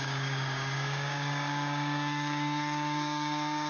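Electric blender motor running at a steady speed, mixing eggs, vinegar and seasonings in its jug for mayonnaise. A higher whine joins in about a second in.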